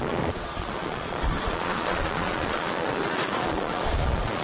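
Sea water rushing and breaking along the side of a sailboat under way, swelling and easing, with a few low gusts of wind buffeting the microphone.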